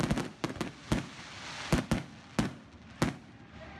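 Aerial fireworks shells bursting overhead: a rapid series of sharp bangs, crowded together at first and spacing out, the last loud one a little past three seconds in.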